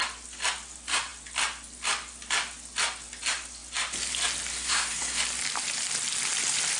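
Hand pepper mill grinding in even twists, about two a second, over a frying pan. About four seconds in the grinding stops and sliced beef tongue frying in the skillet sizzles steadily, growing a little louder.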